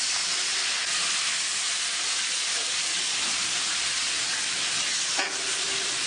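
Hot pan of ghee, onion and spice masala hissing loudly and steadily just after a little water is added. There is a brief knock about five seconds in.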